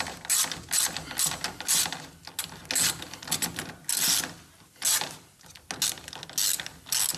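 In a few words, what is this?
ratchet wrench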